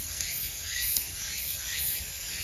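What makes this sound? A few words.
bird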